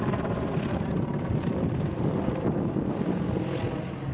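Helicopter flying overhead, its rotor and turbine noise steady, with wind buffeting the microphone.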